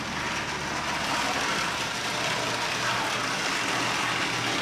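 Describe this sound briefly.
Marx 99 Rock Island E7 A-B-A diesel toy train running on three-rail tinplate track: a steady motor whir and wheel rattle over a low hum.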